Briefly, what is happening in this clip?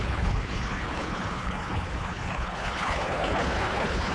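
Wind buffeting the action camera's microphone over steady beach surf.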